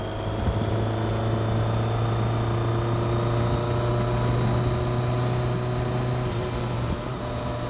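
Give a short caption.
BMW K1100LT's four-cylinder engine running steadily under way.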